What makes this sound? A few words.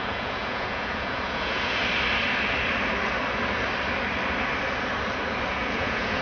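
jet engine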